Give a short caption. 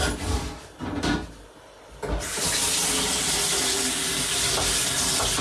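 Wire cutlery basket being scrubbed with a sponge at a kitchen sink to get sticky residue off, with irregular knocking and rubbing.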